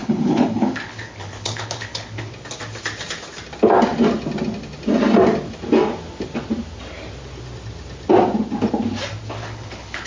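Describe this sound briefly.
Scattered knocks, clinks and rustles from someone rummaging in a kitchen for seasoning.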